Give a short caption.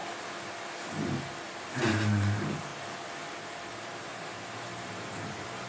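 Mostly steady low room hum in a hall, broken by a few short spoken words and hesitations from a man.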